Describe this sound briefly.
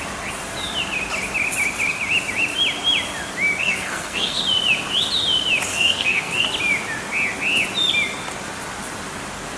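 A songbird singing two long bouts of rapid, varied high chirping notes.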